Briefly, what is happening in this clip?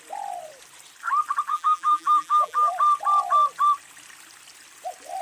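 Zebra dove (local perkutut) singing: bursts of rapid staccato cooing, a quick high run of notes together with lower, falling coo notes, repeated over and over with a few short pauses.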